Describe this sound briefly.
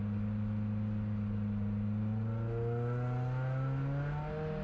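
Toyota Altezza's engine heard from inside the cabin, revving up and down as the car is driven hard around a snowy track. The pitch climbs and drops several times, with sharp dips between climbs and a few stretches held at steady revs.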